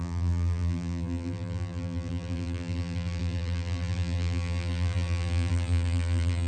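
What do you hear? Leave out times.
Engine of heavy demolition machinery running steadily.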